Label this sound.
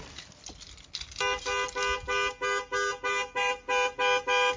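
car horn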